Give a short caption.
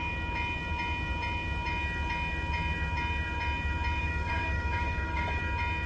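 Railroad grade-crossing warning bell ringing continuously in rapid, even dings, over the low rumble of an MBTA commuter train creeping slowly toward the crossing.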